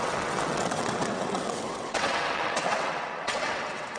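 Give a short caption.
Skateboard wheels rolling over a hard floor.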